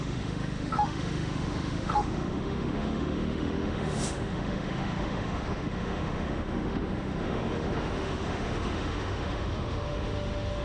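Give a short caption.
Steady wind rush buffeting the microphone on a moving motorbike, mixed with engine and road traffic noise.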